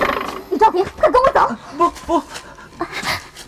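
A loud, noisy crash dies away in the first half-second. It is followed by a string of short wordless vocal sounds from a person, brief grunts and gasps that rise and fall in pitch.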